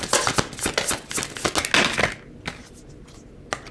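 A deck of tarot cards shuffled by hand: a quick run of soft card clicks and rustles, with one sharper snap about two seconds in, stopping shortly after.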